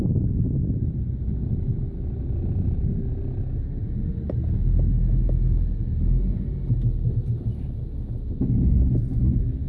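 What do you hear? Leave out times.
Off-road vehicle's engine idling, a steady low rumble, with a few faint clicks now and then.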